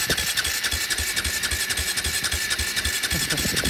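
2009 KTM 450 SX quad's single-cylinder four-stroke engine being cranked by its electric starter: a steady whine over a fast, even chug of about five beats a second that never catches. It will not fire because the fuel tap had been left off.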